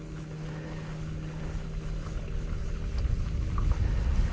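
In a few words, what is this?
wind noise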